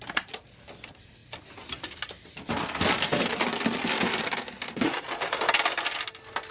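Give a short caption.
Metal safe-deposit box handled at its slot: a few scattered clicks.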